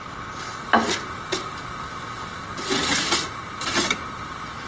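Steel notched trowel scraping through tile mortar on a concrete slab in short strokes, with a sharp tap of the trowel about a second in and two longer scrapes near the end.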